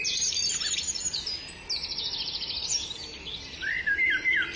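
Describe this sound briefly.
Birdsong ambience: many small birds chirping and trilling in quick, overlapping calls over a faint steady background hiss.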